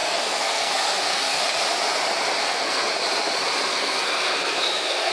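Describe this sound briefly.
Air rushing over the canopy of a Schleicher ASK 21 two-seat glider in aerobatic flight.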